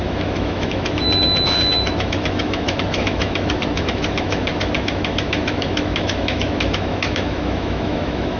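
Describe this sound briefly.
Computer keyboard.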